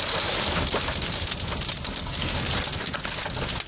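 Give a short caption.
Heavy rain pelting a moving car's roof and windscreen, heard from inside the cabin: a dense hiss with many sharp hits all through it.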